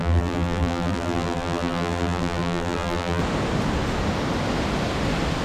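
Kynrem Falls' water cascading over boulders, a steady, loud rushing with no change in level.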